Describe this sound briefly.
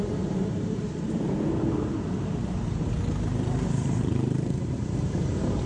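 A motor vehicle engine running, its pitch rising and falling several times, with muffled voices at times.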